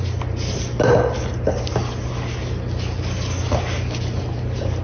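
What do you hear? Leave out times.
Spatula folding dry ingredients into Swiss meringue in a mixing bowl, with a few sharp knocks of the spatula against the bowl.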